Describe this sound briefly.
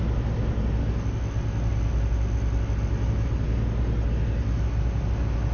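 Steady drone of a Tecnam light aircraft's piston engine and propeller in flight, heard from inside the cockpit.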